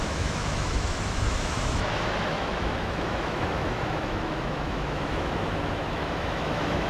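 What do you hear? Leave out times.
Sea surf washing steadily in over a shallow, rocky shore, with waves breaking just offshore.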